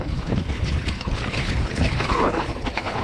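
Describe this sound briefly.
Wind buffeting a GoPro's microphone during a mountain-bike descent, a steady rumble. Through it come tyres crunching over loose rock and quick knocks and rattles from the hardtail bike on the rough trail.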